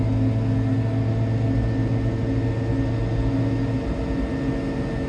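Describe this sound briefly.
Piaggio Ape 50's small two-stroke single-cylinder engine running steadily under way at cruising speed.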